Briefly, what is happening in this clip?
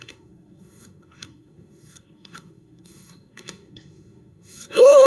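Pokémon trading cards handled one at a time, with soft, scattered clicks and flicks as each card slides off the stack.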